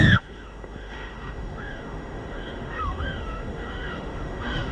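A girl's loud, high-pitched scream cuts off suddenly about half a second in. Faint bird chirps follow over a quiet outdoor background.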